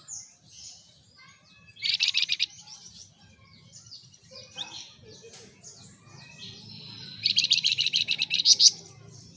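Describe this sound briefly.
Caged flamboyan songbird singing.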